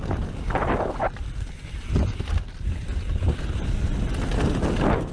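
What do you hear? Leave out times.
Mountain bike riding fast down a dirt downhill trail: wind buffeting the camera's microphone and tyres rumbling over dirt and leaves, with irregular surges of noise from bumps.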